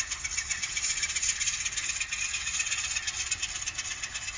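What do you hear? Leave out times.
N scale Alco diesel switcher's ESU sound decoder playing a steady diesel engine sound through its small speaker as the model locomotive runs slowly along the track, with a faint high whine drifting in pitch.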